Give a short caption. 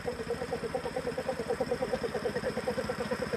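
Small single-cylinder petrol engine running steadily, driving a belt-driven piston air compressor. It makes a rapid, even chugging.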